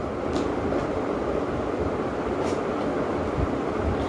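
A tarot deck being shuffled by hand: a steady rustle of cards sliding over one another, with a couple of faint clicks.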